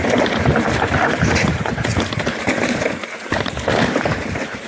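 Mountain bike (Canyon Spectral 125 trail bike) descending a rough dirt trail: tyres rattling over rocks and roots, with an irregular clatter of chain slap and suspension knocks. A brief lull comes a little after three seconds in.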